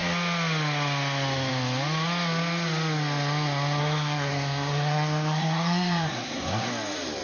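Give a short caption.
Two-stroke chainsaw running at high revs while cutting wood; its engine note sags again and again as the chain bites into the wood and climbs back as it clears the cut.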